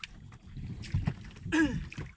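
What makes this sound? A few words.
water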